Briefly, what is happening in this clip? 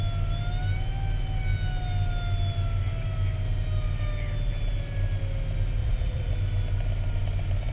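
Fire engine's engine and road noise droning steadily inside the cab.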